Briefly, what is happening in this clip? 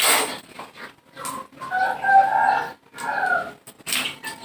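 Water scooped from a bathroom tub and poured out of a dipper, splashing onto a tiled floor, in two bursts.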